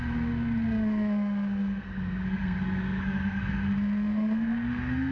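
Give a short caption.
BMW S1000RR's inline-four engine at high revs on track, heard onboard.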